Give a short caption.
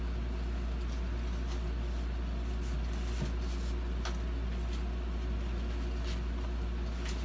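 A steady low hum.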